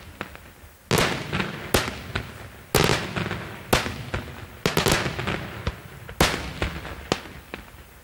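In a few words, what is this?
fireworks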